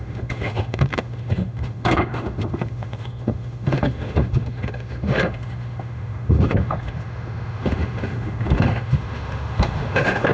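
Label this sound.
roof tiles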